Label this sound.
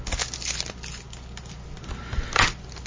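shrink wrap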